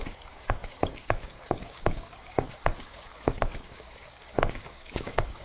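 Footsteps of two people walking on hard ground, a run of sharp knocks about two to three a second. Crickets chirp steadily in the background.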